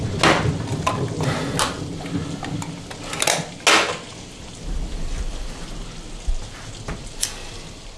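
A handful of sharp clicks and knocks of small objects handled on a wooden tabletop, the loudest two close together about three and a half seconds in, with a low rumble coming in about halfway through.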